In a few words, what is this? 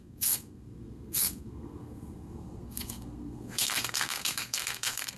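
spray can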